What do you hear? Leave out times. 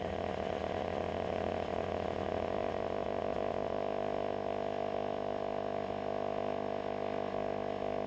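Honda GX160 single-cylinder four-stroke engine on a minibike, heard from on board.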